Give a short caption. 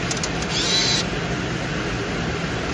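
Seagull SC198 compact film camera being fired frame after frame.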